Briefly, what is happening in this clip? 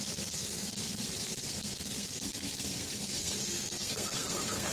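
Pancetta-wrapped meat rolls sizzling and crackling as they fry in butter in a frying pan, a steady hiss.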